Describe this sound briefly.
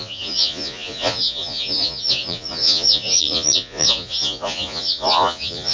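Newly hatched chicks peeping nonstop in high, rapid, falling cheeps, with the mother hen clucking low every so often.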